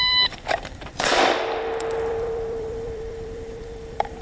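A shot-timer start beep, then about a second later a single 9mm Glock 17 pistol shot fired from the draw, and the hit steel target ringing with a long steady ping. A few light clicks near the end.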